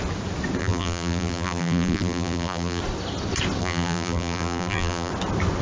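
Scattered sharp clicks and snaps, a few seconds apart at irregular intervals, from a young moose working its head and muzzle against a tree trunk, over a faint low rumble.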